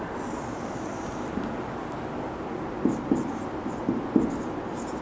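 Marker writing on a whiteboard: a faint scratch about half a second in, then a run of short, quick strokes from about three seconds on as letters are written.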